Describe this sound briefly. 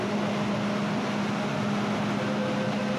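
MTR M-Train (Kwun Tong line EMU) running on the line.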